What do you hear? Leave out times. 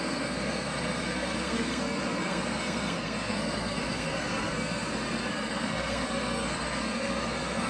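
Diesel engine of a loaded Mitsubishi Colt Diesel light truck running steadily under heavy load as it forces its way slowly through thick mud.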